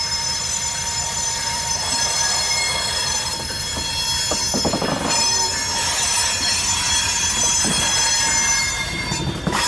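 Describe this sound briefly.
A Canadian Pacific GP20C-ECO diesel locomotive and cement hopper cars rolling slowly past close by. The diesel engine rumbles under a steady high-pitched squeal of wheels on the rail, and the sound grows louder as the locomotive draws level.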